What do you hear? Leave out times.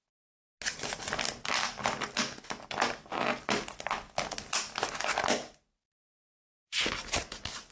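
A small paper book being handled.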